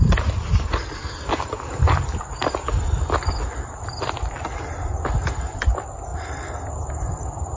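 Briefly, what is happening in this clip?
A hiker's footsteps crunching along a rocky, gravelly trail, with the tips of trekking poles clicking on the rock in an uneven rhythm.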